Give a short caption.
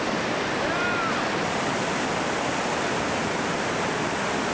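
Steady rushing of a whitewater river rapid, water churning and pouring over rock ledges.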